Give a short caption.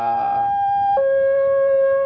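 Railway level-crossing warning alarm sounding.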